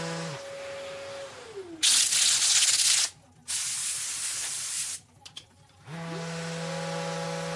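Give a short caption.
Festool ETS EC brushless random orbital sander with a foam pad running steadily on an epoxy tabletop, a hum with several steady tones.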